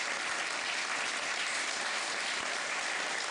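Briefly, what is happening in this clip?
Audience applauding: dense, steady clapping from many hands.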